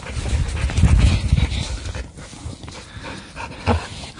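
Dogs panting close by, with a low rumble about a second in.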